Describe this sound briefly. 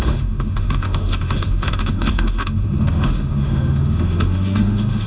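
Subaru Impreza WRX STI's turbocharged flat-four engine heard from inside the cabin while driving, its pitch rising and falling with throttle and gear changes.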